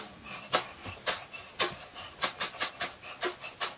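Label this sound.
panting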